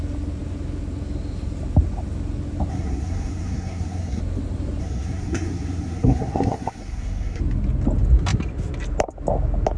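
A steady low rumble with a faint steady hum. From about six seconds in come irregular rustles and knocks, with one sharp click near the end.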